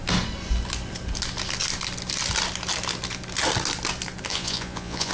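Foil trading-card pack wrapper being torn open and crinkled by gloved hands: faint, scattered crackles, with one sharp snap just after the start.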